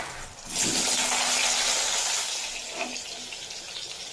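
Flat beans and brinjal frying in hot mustard oil in an aluminium kadai: a hissing sizzle that swells about a second in and then slowly fades.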